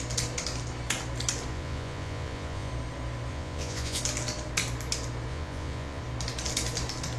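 Computer keyboard typing in three bursts of quick key clicks, over a steady low electrical hum.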